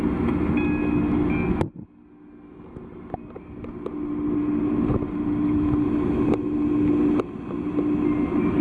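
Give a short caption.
Muffled underwater noise inside a large aquarium tank: a steady low hum under a rushing wash.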